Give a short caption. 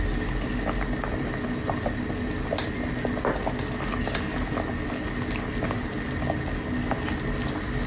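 A pot of sinigang broth with pork ribs and okra at a rolling boil, a steady bubbling.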